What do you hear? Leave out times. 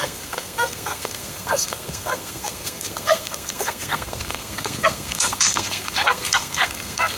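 Ten-day-old Shih poo puppies nursing.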